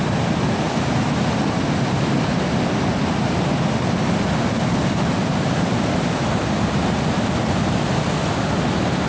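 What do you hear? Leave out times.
Floodwater rushing over a low dam and churning downstream, a loud, steady noise of heavy water.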